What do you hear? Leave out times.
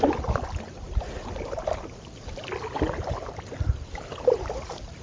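Double-bladed kayak paddle strokes on calm lake water: the blades dip and pull.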